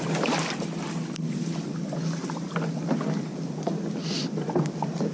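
Kayak paddling: paddle blades swishing and splashing through the water in repeated swells, with a couple of sharp knocks.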